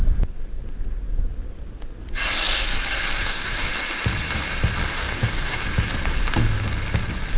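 Thick steak sizzling steadily in hot oil on a square iron griddle plate. The sizzle starts suddenly about two seconds in.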